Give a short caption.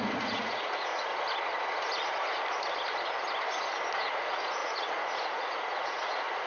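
Freight train of aggregate wagons rolling past: a steady rush of steel wheels on rail with light clicks over the rail joints and a thin steady whine.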